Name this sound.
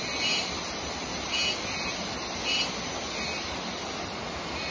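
insects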